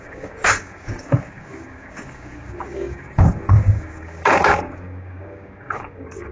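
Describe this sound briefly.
A plastic spatula stirring diced chicken, onions and bell peppers in a nonstick frying pan: irregular knocks and scrapes against the pan.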